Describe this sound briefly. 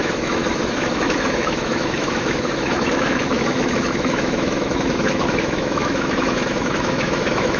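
Mercury 2.5 two-stroke outboard idling steadily in a tub of water, with the water churning and bubbling around its lower unit.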